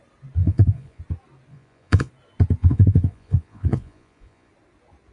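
Typing on a computer keyboard: a short run of keystrokes in the first second, then a faster run from about two seconds in, stopping about four seconds in.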